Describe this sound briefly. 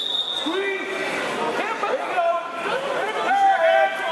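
Voices of spectators calling out in a large gymnasium.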